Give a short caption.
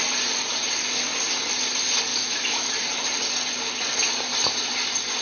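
Water from a pump hose pouring steadily into a small plastic tank as it fills, with a faint steady hum underneath.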